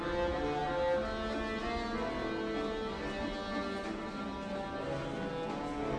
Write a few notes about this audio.
Im Tunnel zwischen den U-Bahnen mit Akkordeon-Spieler, Zwischen der U6 und der U2 gibt es einen langen niedrigen Tunnel: eine Gruppe von Jugendlichen, die sich lautstark unterhält. Am Ende des Tunnels ein Akkordeon Spieler - er beginnt mit Schostakowitschs Walzer Nr. 2 - Ich bleibe in seiner Nähe, befinde mich eine halbe Treppe über ihm. Menschen gehen die Treppen rauf und runter. Eine U-Bahn fährt ein und wieder ab. Ich entferne mich langsam vom Spieler und komme nochmal an der Gruppe der Jugendlichen vorbei. Between the U6 and U2 there is a long, low tunnel: a group of young people who talks loudly. At the end of the tunnel an accordion player - he begins with Shostakovich's Waltz No. 2. I stay close to him, half-staircase above him. People walk the stairs up and down. The subway arrives and departs. I leave slowly the player. pass again by the group of young people.